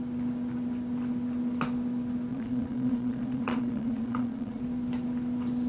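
A dog gnawing a rawhide bone: a few faint, sharp, irregular clicks of teeth on the hard rawhide, the loudest about two thirds of the way through, over a steady low electrical hum.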